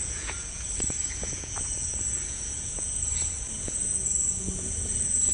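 Crickets chirping: a steady, high-pitched trill that swells into brighter pulses every second or so, with a few faint ticks.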